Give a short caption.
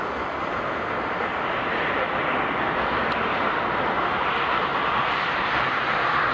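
Twin-engine jet airliner's engines running at high power as it rolls away down the runway.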